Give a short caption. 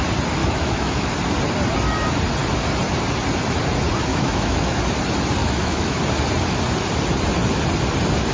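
Shifen Waterfall's broad curtain of water pouring over its rock ledge into the pool.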